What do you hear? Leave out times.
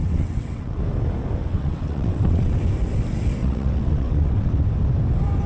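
Steady rumble of road and wind noise from a car driving at speed on a highway, heavy in the low end.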